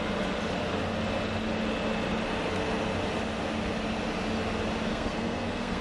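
TGV high-speed trainset running past the platform: a steady rumble of wheels on rail with a low hum running under it.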